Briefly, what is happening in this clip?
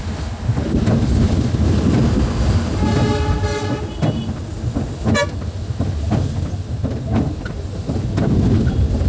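Bus engine and road noise: a steady low rumble with irregular knocks and rattles.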